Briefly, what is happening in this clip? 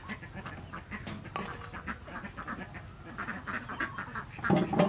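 Ducks quacking on and off, with two loudest calls late on, over the quick, repeated scraping strokes of a hand peeler on a green fruit.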